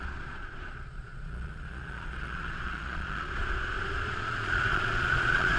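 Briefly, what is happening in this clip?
Honda CB1000R motorcycle's inline-four engine running at road speed under heavy wind rush over the bike-mounted camera.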